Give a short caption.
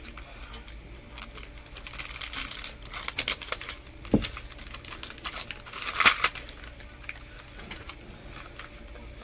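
Small cardboard box and packaging handled by hand: scattered crinkling, rustling and light clicks.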